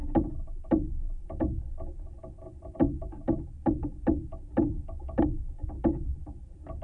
Vyzuonos, Lithuania, moaning tree
tree in a wind recorded with contact microphones